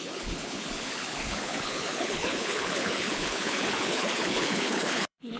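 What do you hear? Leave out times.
Steady rush of running water from a stream, growing louder, with soft low thumps of footsteps.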